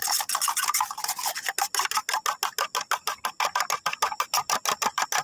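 Metal spoon beating raw eggs in a stainless steel bowl: fast, even clicking of the spoon against the bowl's side and bottom, about seven strokes a second.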